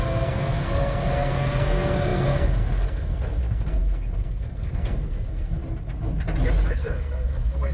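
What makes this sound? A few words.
truck engine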